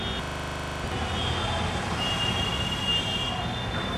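Outdoor background noise with a steady low rumble. A thin high tone comes in through the middle and fades out before the end.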